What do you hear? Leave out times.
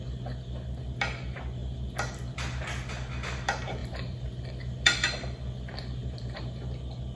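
Metal fork clinking and scraping against a ceramic plate of pasta, a handful of separate clinks spread apart, over a low steady hum.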